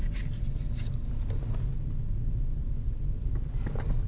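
Handling noise: soft rustles and light clicks as a small folding mirror is handled close to the phone's microphone. A steady low rumble runs underneath.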